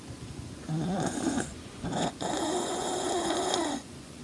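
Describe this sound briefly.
A cat's faint, noisy breathing: stertor, a low snoring-like throat noise from the upper airway on each breath, over about four breaths with short pauses between them. It is not the high-pitched whistle of stridor.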